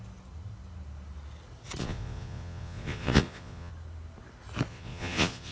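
Handling noise from a phone camera moved in among persimmon leaves and branches. A few sharp clicks and rustles, the loudest about three seconds in and two more close together near the end, over a low rumble that comes and goes.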